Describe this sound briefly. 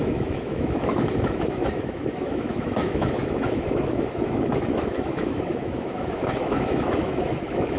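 Train carriages running along the line behind a steam locomotive: a steady rumble from the wheels on the track.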